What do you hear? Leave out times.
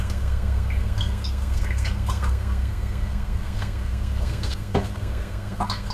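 Water poured from a plastic measuring jug into a stainless steel tray, splashing and trickling in uneven bursts as the empty bath is filled, over a steady low hum.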